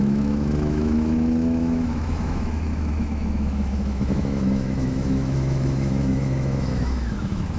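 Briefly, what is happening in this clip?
Motorcycle engine, most likely the rider's own TVS Apache RR310 single-cylinder, running at low road speed with the revs rising and falling, over wind rush on a helmet-mounted microphone.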